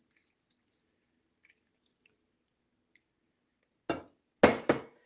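Whisked egg-and-milk mixture poured from a measuring bowl over cabbage and cheese in a glass casserole dish, barely audible. A loud knock comes about four and a half seconds in.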